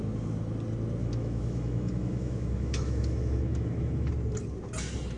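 Diesel engine of a loaded tractor-trailer truck running under way, heard from inside the cab as a steady low drone with road noise. A few short clicks and rattles come through, the loudest about three and five seconds in.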